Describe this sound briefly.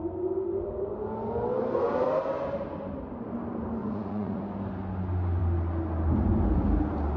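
Lamborghini Aventador LP700-4's 6.5-litre V12, straight-piped through a Capristo exhaust with no silencers, revving hard as the car drives past.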